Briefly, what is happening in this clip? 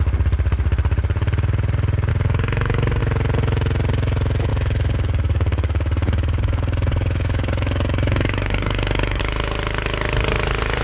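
Yamaha Kodiak 700 ATV's single-cylinder engine running through an RJWC Mud Edition slip-on exhaust as the quad drives through snow.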